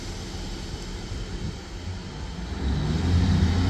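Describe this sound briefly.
Northern diesel multiple unit running on the track.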